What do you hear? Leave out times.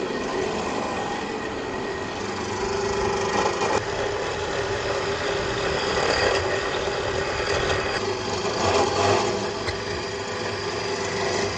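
Electric motor with a long rotary cutting bit chucked straight onto its shaft, running steadily while the bit grinds into a wooden carving. A rough rasping rises and falls as the wood is pressed against the spinning bit.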